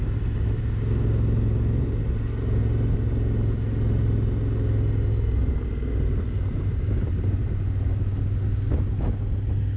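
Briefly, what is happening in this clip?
Yamaha Ténéré 700's parallel-twin engine running as the motorcycle rides along, heard from a camera mounted on the bike.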